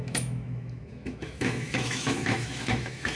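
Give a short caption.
Hard objects clattering and knocking as stereo equipment is handled and shifted: a run of irregular knocks and rattles, over a low steady hum.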